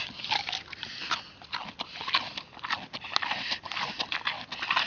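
Wild boar grazing close up: an irregular run of short crunching and tearing sounds as it crops and chews grass.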